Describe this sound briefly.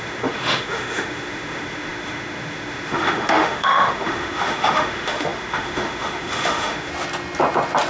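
Kitchen handling sounds: a few knocks and clatters.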